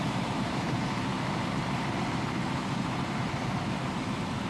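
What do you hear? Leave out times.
Tractor engine running steadily while mowing grass.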